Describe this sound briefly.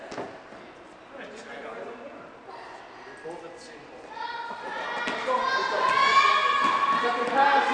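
Basketball game play in a large echoing gym: a ball bouncing on the court and overlapping, unclear shouts of players and spectators.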